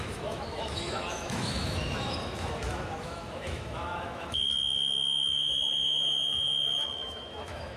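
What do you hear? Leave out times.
Basketball game sounds: sneakers squeaking on the hardwood floor, the ball bouncing and players calling out.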